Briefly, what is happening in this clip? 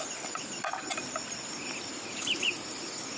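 Crickets trilling steadily in the background.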